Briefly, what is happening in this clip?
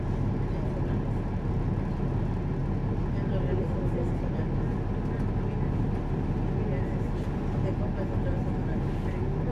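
Interior of a NABI 416.15 (40-SFW) transit bus heard from the rear seats: the diesel engine's steady running mixed with road noise.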